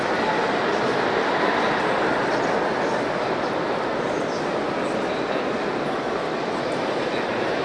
hagia sophia, istanbul - Istanbul, hagia sophia
inside the church, may 2003. - project: "hasenbrot - a private sound diary"